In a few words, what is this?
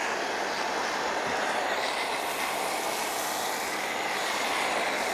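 pressure washer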